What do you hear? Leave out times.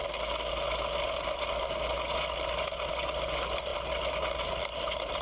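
Mini bike's small engine running steadily while under way, heard loud and close with a constant drone and no pauses.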